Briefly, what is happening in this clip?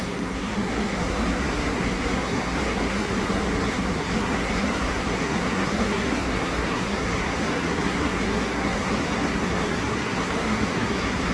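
SEPTA Regional Rail electric multiple-unit commuter train on the far track, giving a steady rumble.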